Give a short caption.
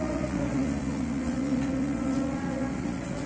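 Tezeller TezAuto LF1200 city bus heard from inside the cabin while under way.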